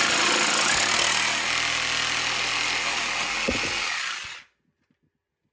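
Reciprocating saw cutting through PVC drain pipe, running steadily, with a short knock near the end; the saw cuts off suddenly about four and a half seconds in.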